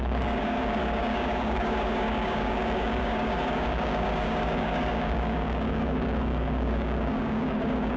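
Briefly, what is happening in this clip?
Vehicle engine running steadily at road speed, its pitch drifting a little as speed changes, with heavy wind rumble on the microphone.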